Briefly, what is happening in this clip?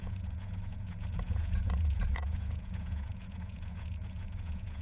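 Mazda MX-5 Miata roadster driving with the top down: engine running at road speed under a low, uneven rumble of wind in the open cockpit, with a few brief knocks from the road or the car.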